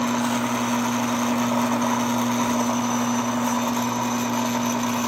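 Electric motor of a Timken-type oil wear tester running with a steady hum, spinning its test ring during a wear test on plain engine oil with no additive.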